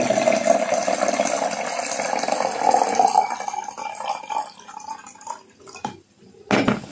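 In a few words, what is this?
pouring water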